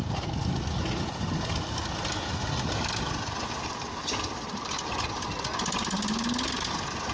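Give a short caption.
Tractor engine running steadily while driving a straw chopper that is making chopped straw, with a steady mechanical whine over the engine.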